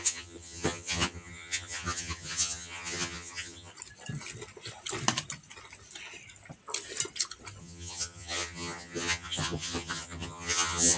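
Crispy fried chicken being torn apart by hand and eaten close to the microphone: irregular crackles of the breading and chewing noises, with flatbread being torn near the end.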